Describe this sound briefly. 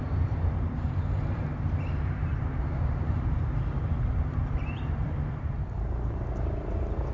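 Melbourne trams on the line: a steady low hum as one tram runs past and away.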